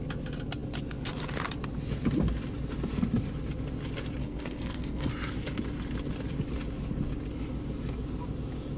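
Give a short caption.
Car cabin noise.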